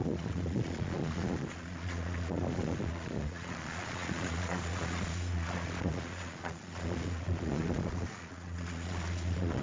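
Wind buffeting the microphone on a moving boat, in gusts, over the rush of water along the hull.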